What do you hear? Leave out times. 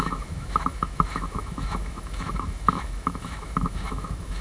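Handling noise from an SJ4000 action camera carried on a walk.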